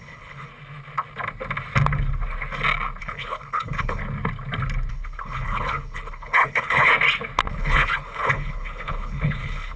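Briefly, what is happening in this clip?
Laser sailing dinghy heard from its bow deck.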